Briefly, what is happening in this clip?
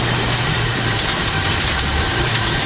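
1989 Toyota Celica GT-Four's turbocharged four-cylinder engine running hard at speed over constant road noise.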